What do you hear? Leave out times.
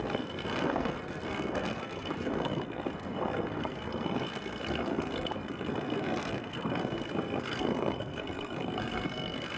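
Steady rush of wind on a track bicycle's fork-mounted camera, mixed with the hum of the tyre rolling on the wooden velodrome boards at speed.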